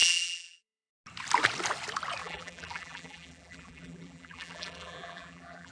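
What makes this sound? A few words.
pool water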